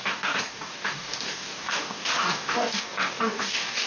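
Chalk writing on a blackboard: a quick series of sharp taps and scratches as words are written, with a couple of short squeak-like or murmured sounds partway through.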